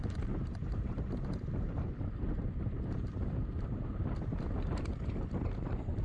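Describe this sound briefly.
Wind buffeting the microphone of a camera carried on a mountain bike ridden at race speed, a loud steady rumble. Scattered knocks and rattles come from the bike over rough ground.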